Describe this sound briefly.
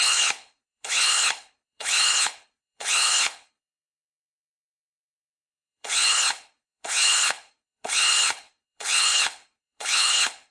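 Power drill driving screws.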